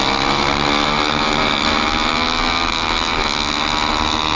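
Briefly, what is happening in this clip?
Four-stroke racing kart engine heard from on board at full race pace.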